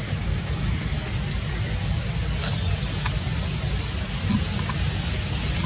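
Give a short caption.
Forest insects chirring in a steady high-pitched trill over a low rumble of background noise.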